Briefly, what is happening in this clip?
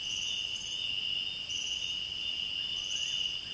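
Night insect chorus in the African bush: a steady shrill trill.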